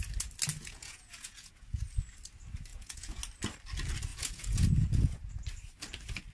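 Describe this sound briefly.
Bundle of dry twigs being gathered and laid on a stone hearth as kindling: rustling, crackly clicks of the twigs with dull knocks against the stone.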